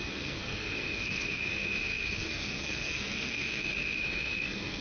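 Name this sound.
insect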